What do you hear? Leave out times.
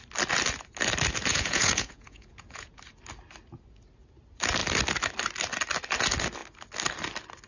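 GAN 356 Air 3x3 speed cube being turned quickly in the hands: runs of rapid plastic clicking and clacking from the layers, in several bursts with short pauses between them.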